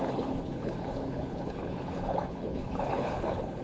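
Steady wind and surf washing on the beach, with a faint low steady hum underneath.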